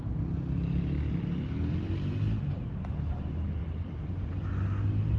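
Cats growling low at each other in a face-off, a long drawn-out growl that keeps going with little break.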